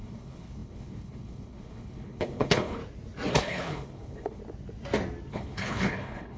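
Glass baking dish pulled from the oven and set down on a glass-top electric stove: a run of sharp knocks and clunks of glass and metal, starting about two seconds in and ending about five and a half seconds in, after a low steady hum.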